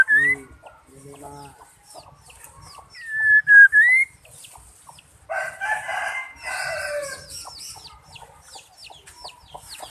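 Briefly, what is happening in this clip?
White-rumped shama calling, sold as a female's call.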